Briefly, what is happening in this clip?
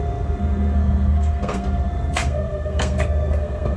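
Locomotive running light, heard from inside the cab.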